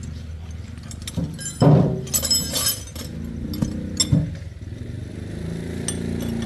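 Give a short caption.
An engine running steadily, with scattered metal clinks and knocks over it.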